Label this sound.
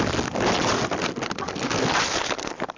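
rustling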